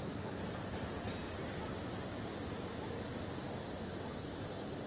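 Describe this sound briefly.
A steady, high-pitched chorus of insects chirring without a break.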